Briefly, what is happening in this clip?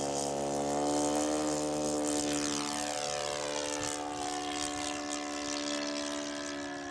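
Radio-controlled P-47 model's four-stroke engine and propeller.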